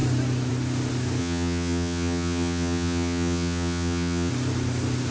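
Mercury outboard motor running at a steady cruising speed, driving a small open boat: a constant low drone that eases slightly about half a second in.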